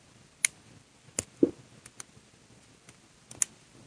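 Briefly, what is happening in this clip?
Small metal clicks of a lock pick working the pin tumblers of a brass Master Lock 150 padlock under a tension wrench: about ten sharp clicks at irregular intervals, some in quick pairs.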